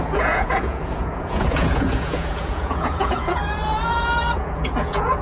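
Chickens clucking, with one drawn-out call lasting about a second a little past halfway and short clucks near the end. A few sharp knocks come early on.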